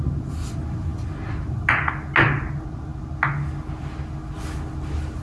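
Carom billiard balls in a four-ball game: the cue tip strikes the cue ball, then about two seconds later come three sharp clacks as the balls hit one another and the cushions. The loudest clack is just under two and a half seconds in.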